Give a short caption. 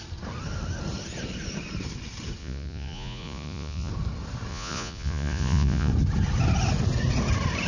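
Traxxas E-Maxx RC monster truck driving on a dirt track. Its 1900kv six-pole brushless motor and drivetrain whine, the pitch wavering up and down with the throttle.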